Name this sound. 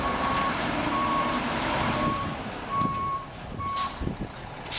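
diesel truck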